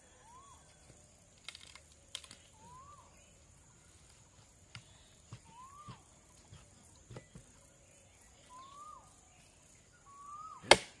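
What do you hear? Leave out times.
Axe blows splitting firewood.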